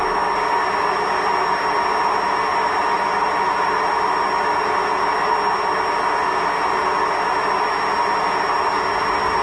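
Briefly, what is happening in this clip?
Koenic front-loading washing machine running with a loud, steady mechanical rumble and constant humming tones from its drum.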